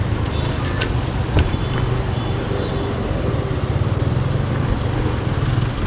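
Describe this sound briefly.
A motorcycle's engine running as it rides slowly, with road and traffic noise around it.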